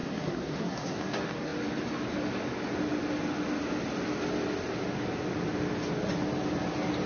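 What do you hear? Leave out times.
Steady mechanical din of large industrial washing machines and tumble dryers running in a commercial laundry, with a low hum and a few faint knocks.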